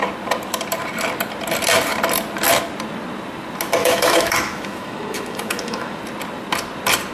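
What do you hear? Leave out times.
Plastic side-release buckle clasps clicking and knocking against an aluminium paracord jig as they are handled and fitted onto its towers: scattered irregular clicks.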